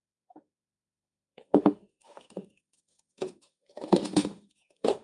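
A series of loud crinkling, crunching handling noises close to the microphone, starting about one and a half seconds in: five or so short bursts.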